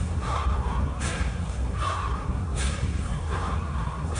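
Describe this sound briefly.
A man's hard, rhythmic breathing under exertion.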